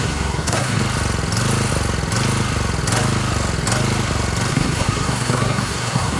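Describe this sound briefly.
Gasoline engine of a 3400-watt inverter generator running just after a pull start.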